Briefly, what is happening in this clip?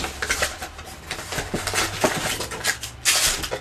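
A cardboard box of trading-card packs being opened by hand: flaps bent and pulled.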